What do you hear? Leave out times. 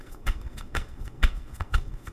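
A tarot deck being shuffled by hand.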